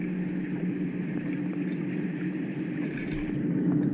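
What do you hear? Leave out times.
Muffled underwater harbour ambience picked up by a GoPro in its waterproof housing.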